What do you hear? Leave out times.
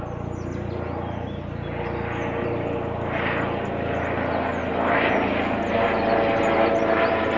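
Airbus H145 helicopter with its Fenestron tail rotor flying in: a steady rotor and turbine drone that grows steadily louder as it approaches.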